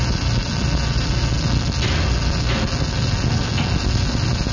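Electric arc welding on steel plate: the arc burning steadily with a dense, even crackle.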